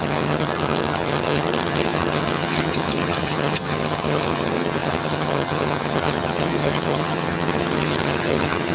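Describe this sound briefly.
Fast mountain river rapids rushing over boulders: a steady whitewater rush.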